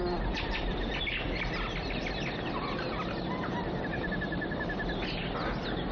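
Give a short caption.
Nature ambience in changing stretches: first a high, shrill insect chorus with regular chirps.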